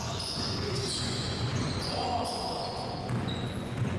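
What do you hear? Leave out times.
Basketball game in a gym: the ball bouncing on the hardwood court amid players' voices, with many short high-pitched squeaks, all echoing in a large hall.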